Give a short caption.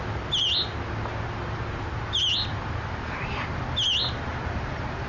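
Fledgling scarlet tanager calling.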